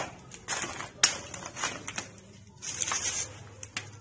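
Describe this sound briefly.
Irregular soft pats and rustles of roti dough being shaped and flattened between the hands, with a few sharper taps among them.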